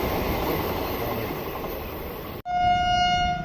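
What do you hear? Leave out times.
Indian Railways electric passenger train passing close by.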